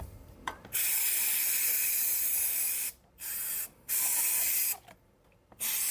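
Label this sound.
aerosol spray can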